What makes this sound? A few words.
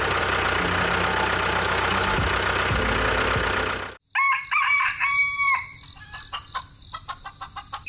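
tractor engine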